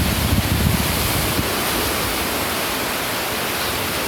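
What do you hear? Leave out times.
Steady, even hiss of surf washing on the rocky shore.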